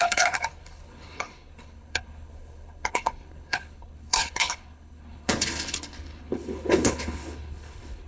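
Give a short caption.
Sharp metallic clinks and taps at irregular intervals as a 3/4-inch knockout is punched and twisted out of a galvanized steel square electrical box with pliers.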